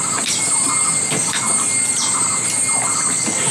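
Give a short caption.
Rural outdoor ambience.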